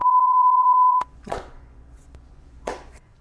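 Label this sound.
censor bleep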